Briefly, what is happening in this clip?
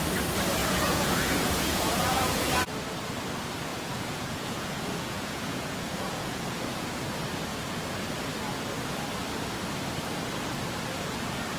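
Looking Glass Falls, a tall waterfall, pouring into its pool: a steady rushing water noise.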